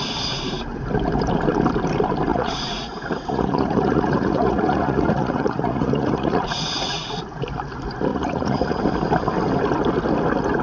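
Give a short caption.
Scuba regulator breathing heard underwater.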